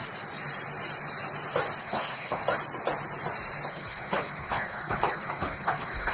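Steady hiss of compressed air from a paint spray gun during spray-painting, with a faint low hum and a few light ticks.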